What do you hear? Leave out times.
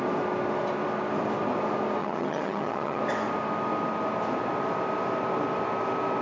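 Onboard running sound of a JR East 205-series electric train, heard in motor car MoHa 205-612: a steady rumble of wheels on rail under the whine of the traction motors and gears.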